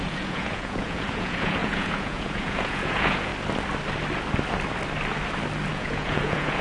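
Rushing wash of wind and sea that swells and eases every couple of seconds, over a low steady hum.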